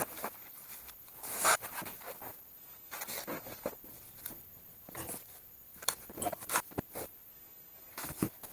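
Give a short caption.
Paper and cardboard rustling and sliding as gloved hands sort through a stack of old sheets and folders in a wooden drawer, with small knocks against the drawer.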